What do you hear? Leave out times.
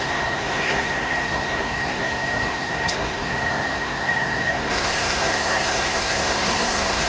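Electric blower fan running steadily.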